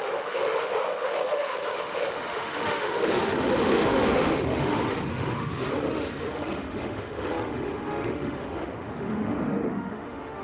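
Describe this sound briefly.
F-35 Lightning II jet fighter flying past.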